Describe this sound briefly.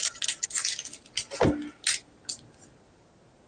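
Scattered faint clicks and short crinkling rustles of trading-card booster packs and cards being handled, about a dozen small sounds spread unevenly.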